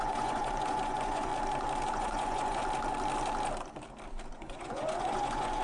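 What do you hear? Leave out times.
Bernina domestic sewing machine stitching at a steady high speed through a quilt sandwich, with rapid ticking of the needle over the motor whine.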